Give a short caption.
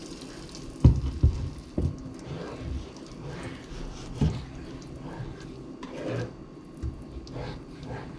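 Diced eggplant frying in a pan.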